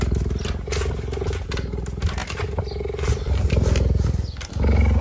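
Cheetah purring at close range: a continuous, low rattling purr that swells and fades with each breath, with a brief break near the end.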